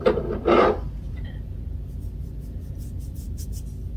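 A fingertip rubbing body glitter gel into the skin on the back of a hand: faint, quick scratchy strokes, about six a second, from about two seconds in, after two short louder rustles in the first second.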